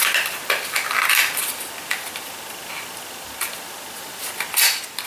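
Handling noises from a small cardboard product box being turned over in the hands: a few short clicks and rustles in the first second and a half, then one sharper click about five seconds in.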